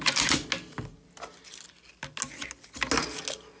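Sharp clicks and knocks from a Beretta 1301 shotgun's action being handled by hand. A cluster of clicks comes in the first second, then more clicks a couple of seconds in, with the loudest knock about three seconds in.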